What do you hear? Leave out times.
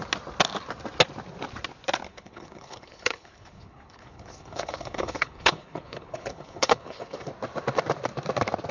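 Skateboard wheels rolling on rough pavement, broken by many sharp clacks of the board popping and landing.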